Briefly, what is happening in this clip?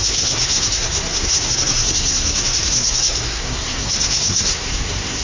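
Felt-tip marker scribbling back and forth on paper as a shape is colored in.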